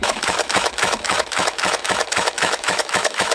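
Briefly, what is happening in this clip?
Airsoft guns firing.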